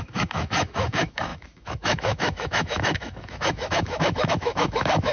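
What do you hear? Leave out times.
Hacksaw cutting through the hard shell of a green calabash gourd.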